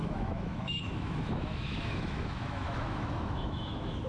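Motorcycle running through street traffic, with a steady engine rumble and wind and road noise. A short horn toot sounds about a second in.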